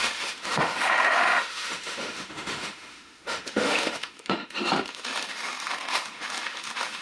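Black plastic bag crinkling and rustling as a vinyl figure is worked out of it, with a couple of sharp clinks from the metal Funko Soda can and lid.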